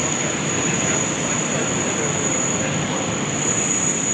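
Steady outdoor airfield background noise with a constant high-pitched whine held throughout.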